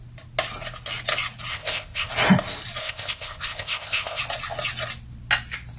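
A spoon beating bungeoppang batter in a bowl, a fast run of scraping, rubbing strokes against the bowl that starts about half a second in and stops shortly before the end, followed by a single sharper tap.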